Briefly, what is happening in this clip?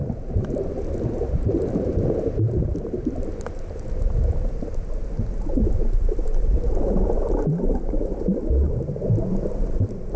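Muffled underwater noise heard through a GoPro Hero 5 Black's waterproof housing: a dense low rumble and gurgle of moving water, with scattered sharp clicks.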